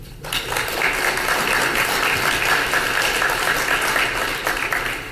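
Audience applauding. The clapping starts suddenly under half a second in and dies away near the end.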